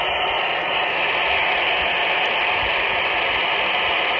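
Steady, loud static hiss from a handheld FM transceiver's speaker while it listens to the IO-86 amateur satellite downlink with no voice coming through.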